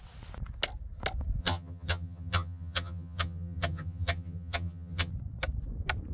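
Even, sharp ticking starting about half a second in, a little over two ticks a second, over a low rumble.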